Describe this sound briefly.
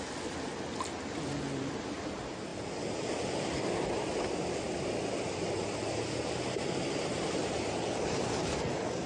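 Steady rush of a shallow mountain stream flowing over rocks.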